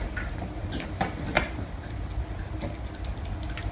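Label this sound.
kittens playing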